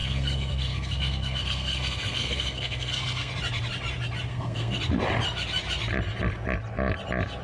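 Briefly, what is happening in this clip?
Steady outdoor background with a low hum and a high hiss.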